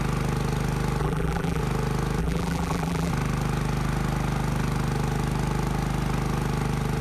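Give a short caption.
Single-cylinder 212cc Predator engine running steadily, held by its governor at about 3000 RPM under a roughly 3-horsepower alternator load, with an ARC billet flywheel fitted.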